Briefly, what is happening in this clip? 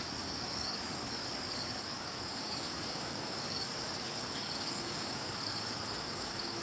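Chorus of crickets and other insects: steady high trills.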